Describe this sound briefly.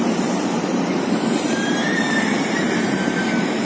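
Diesel engines of dump trucks and other heavy yard machines running steadily.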